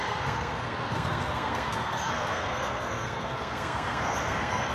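The steady din of a big indoor volleyball tournament hall: volleyballs bouncing and being struck on many courts, with the dull knocks scattered through a dense wash of voices.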